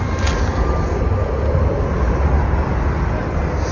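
Steady low rumble of distant engine noise, with no clear start or stop.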